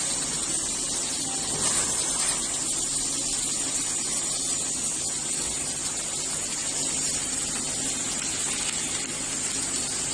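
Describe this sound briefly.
Continuous band sealer with gas flush running: a steady, loud hiss of gas blowing into the bag mouth over a low motor hum, with a couple of brief louder surges.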